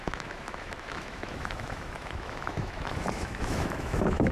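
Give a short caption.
Heavy rain falling on the lake and the kayak, a dense steady patter of drops.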